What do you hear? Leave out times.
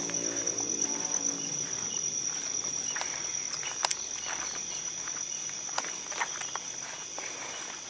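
Night insects, crickets, trilling steadily in one continuous high tone, with scattered short snaps and steps in the undergrowth.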